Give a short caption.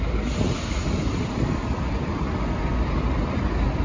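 Steady traffic noise from a busy multi-lane city road.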